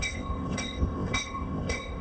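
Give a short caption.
Reading & Northern GP38-2 diesel locomotive, its EMD 16-cylinder two-stroke engine running with a steady low rumble.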